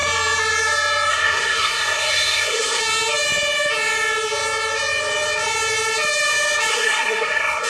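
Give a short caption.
Several two-tone fire engine sirens sounding at once, each stepping between its two pitches out of step with the others, as a convoy of fire trucks drives past.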